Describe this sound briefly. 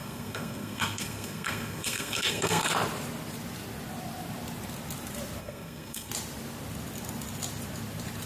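Small metal tweezers clicking and scraping against a fan motor's sleeved leads and stator windings in scattered, irregular taps.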